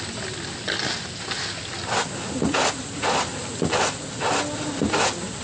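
Grain being winnowed on a woven bamboo tray: from about two seconds in, a rhythmic run of short swishes about twice a second as the grain is tossed, with a sharper tap of the tray every second or so.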